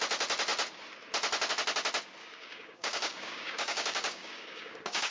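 PM-63 RAK machine pistol, a 9×18 mm Makarov open-bolt gun, fired on full auto in four short bursts of rapid shots, each about a second long. The last burst is still going at the end.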